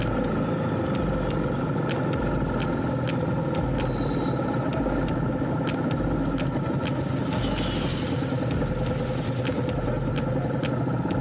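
Yamaha R15 motorcycle's single-cylinder engine running at a steady cruise while riding, with wind rumbling on the helmet collar microphone.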